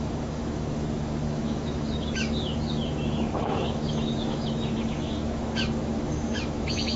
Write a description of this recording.
hummingbirds and bamboo windchimes flies and maybe a panting dog and more all serenade chinqi on this hot summer morn... zoomh4npro